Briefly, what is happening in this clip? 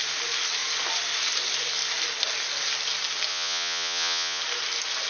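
Onion, tomato and whole-spice masala sizzling steadily in oil in a nonstick pan, with a wooden spatula stirring and scraping through it now and then.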